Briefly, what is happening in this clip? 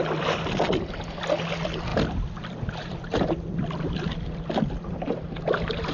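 Small waves slapping and knocking against the hull of a drifting jet ski in irregular splashes, over a steady low hum.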